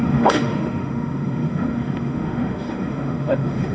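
A three wood striking a golf ball off the fairway: one sharp crack about half a second in, over steady background noise.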